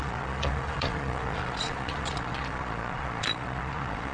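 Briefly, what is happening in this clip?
Metal tool clinks on a disc brake caliper as the caliper bolts are worked loose: a few sharp single clicks.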